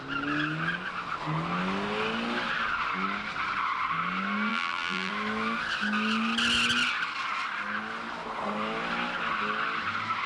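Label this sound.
car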